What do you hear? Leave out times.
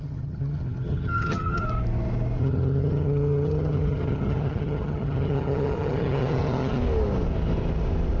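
A 1992 Jeep Cherokee's 4.0-litre straight-six engine under full-throttle acceleration from a standstill, heard inside the cabin.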